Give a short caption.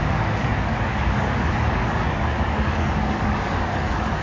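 Jet airliner engines running: a steady deep rumble and roar that steps up suddenly a moment in.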